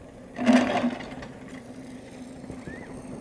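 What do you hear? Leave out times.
Surface ski lift's haul rope running over a tower's sheaves.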